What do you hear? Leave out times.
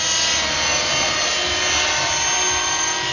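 Align T-Rex 500 electric RC helicopter flying overhead: a high whine of motor and rotors made of several pitches that slowly rise and fall as it manoeuvres.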